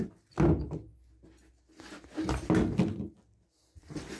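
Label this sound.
sump pump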